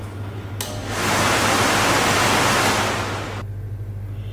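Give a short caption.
Electric motor of a belt-driven kinetic sculpture humming steadily at a low pitch.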